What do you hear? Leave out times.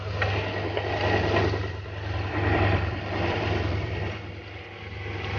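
Foundry sand mixer running with a steady hum while K-Cast moulding sand pours from its chute into a wooden flask, making a rushing hiss that swells and eases.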